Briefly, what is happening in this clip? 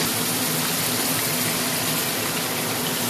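Marinated chicken pieces sizzling in hot oil with whole spices in a kadai as they are tipped in.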